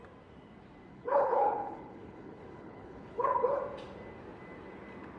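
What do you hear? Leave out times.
A dog barking.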